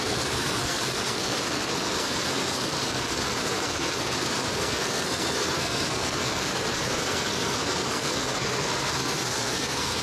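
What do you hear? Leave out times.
Creek water pouring over a small concrete spillway, a steady loud rush of falling, splashing water.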